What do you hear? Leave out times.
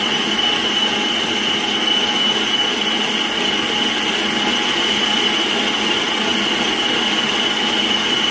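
Arno 600 W planetary stand mixer running with a steady high motor whine, its flat beater working mashed potatoes with cream.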